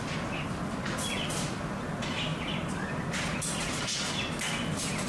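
Birds chirping in short, high calls, several in quick succession in the second half, over a faint steady hum.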